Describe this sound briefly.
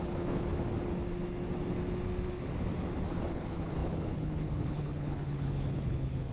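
Kawasaki Z1000R inline-four motorcycle engine running under way at road speed, with wind rushing over the microphone.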